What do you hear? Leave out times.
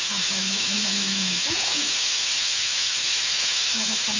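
Sliced steak, bell peppers and onions sizzling in a cast-iron skillet, with a steady high hiss, while a wooden spoon stirs them, giving occasional taps and scrapes against the pan.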